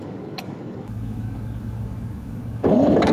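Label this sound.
train wheels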